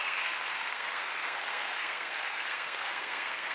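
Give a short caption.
A crowd applauding steadily.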